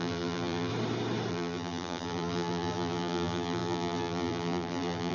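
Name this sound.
steam vent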